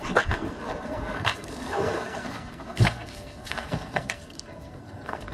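Hot-tub water sloshing and splashing as a clothed person is pulled out over the tub's rim, with a few knocks and thumps, the loudest about three seconds in.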